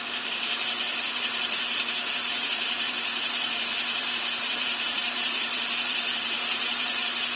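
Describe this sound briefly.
Craftsman Atlas metal lathe running steadily with an aluminium bar turning in the chuck.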